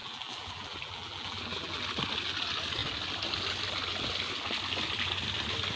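Water running in a small weedy ditch, a steady rushing trickle that grows louder about two seconds in and cuts off suddenly at the end.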